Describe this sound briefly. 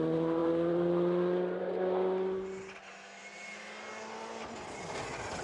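Rally cars passing at full throttle, among them a Škoda Fabia rally car with its turbocharged 1.6-litre four-cylinder. Three hard passes, the engine pitch climbing and falling with throttle and gear changes.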